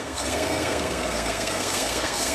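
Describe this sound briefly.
1968 Ford F-250's engine running rough after a fresh start, its speed rising and falling a few times as it is held on the throttle.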